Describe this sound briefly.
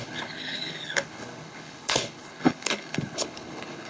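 Loose wooden slats knocking and clacking against each other and the wooden frame as they are set into place by hand: a scatter of short, sharp wooden clicks.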